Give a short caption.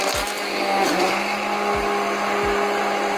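Immersion hand blender running steadily in a glass bowl of strained tomato, chopping chunks of stale bread into it.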